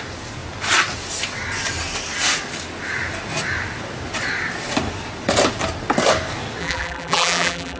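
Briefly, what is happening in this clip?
Steel trowel clinking and scraping as cement mortar is scooped and packed around a ceramic floor tile, with irregular clusters of sharp taps as the tile is knocked down into its mortar bed with the trowel's handle.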